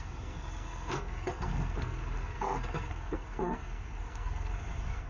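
Diesel engine of a JCB 3DX backhoe loader running steadily under load, with several sharp metal clanks as its bucket pushes against an overturned steel tractor trolley and shifts it.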